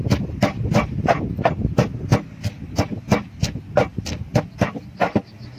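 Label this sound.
mortar and pestle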